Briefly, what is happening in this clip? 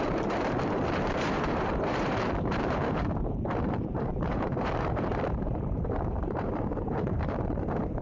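Loud, steady wind noise buffeting the phone's microphone while moving along a road, dropping briefly a few times.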